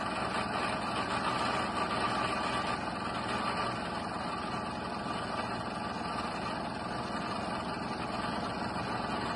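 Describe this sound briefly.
Milling machine running steadily as it cuts new splines on a shortened jet-pump driveshaft held in a dividing head.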